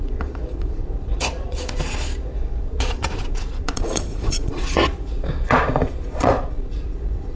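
Cutlery tapping and scraping against plates in a series of sharp clicks, the loudest two close together about five and a half seconds in, mixed with the brief swish of a paper plate being handled.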